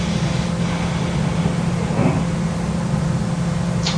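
Steady low hum with an even hiss: the background noise of a small-room interview recording.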